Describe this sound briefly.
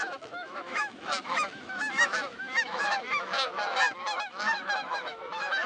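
A large flock of Canada geese honking overhead, many birds calling over one another.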